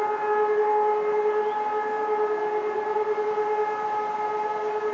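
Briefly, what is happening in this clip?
E57 electromechanical civil-defence motor siren sounding a test alarm.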